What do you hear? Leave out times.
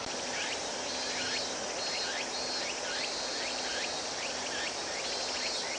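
Outdoor ambience of insects chirping in repeated pulsing bouts.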